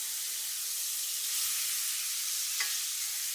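Steaks sizzling steadily in a cast-iron skillet over a gas flame, with a metal fork working the meat and one sharp click of metal on the pan a little before three seconds in.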